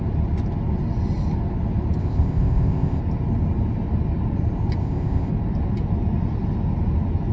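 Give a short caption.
Steady low rumble inside a parked large SUV's cabin with its engine idling, with a few faint clicks.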